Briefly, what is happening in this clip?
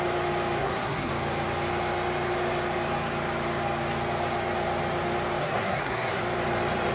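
Kohler 27 hp V-twin gas engine of a Simplicity Legacy 4x4 garden tractor running steadily at an even speed.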